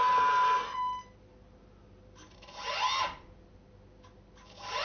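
Electric hydraulic pump of an RC4WD Bobcat R350 1:14 hydraulic track loader whining as it drives the loader arms and bucket. It runs steadily, cuts out about a second in, then spins up twice more in short bursts that rise and fall in pitch, the second near the end.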